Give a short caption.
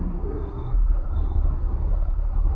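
Scania bus engine and drivetrain heard from the driver's cab as a steady low rumble while the bus moves at low speed.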